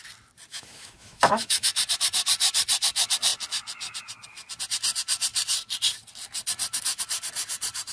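Sandpaper rubbed fast back and forth by hand over the metal gasket face of a Yanmar 3HM45F exhaust port, scrubbing off leftover paint. Rapid, even scratching strokes, several a second, begin about one and a half seconds in, with a short break near the end.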